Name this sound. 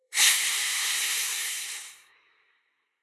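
hiss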